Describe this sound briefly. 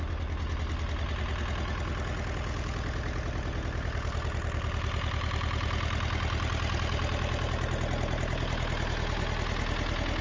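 Władimirec T-25 tractor's two-cylinder air-cooled diesel idling steadily, just started in the frost.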